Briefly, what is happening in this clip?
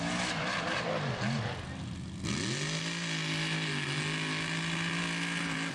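Mega truck engine revving hard, its pitch climbing and falling again and again as the throttle is worked around a dirt course, over a steady rushing noise.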